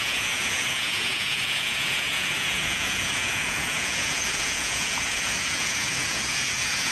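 Steady rush of water from the small Aizome River flowing through its channel.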